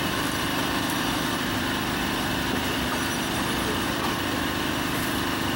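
Steady low background rumble, unchanging throughout.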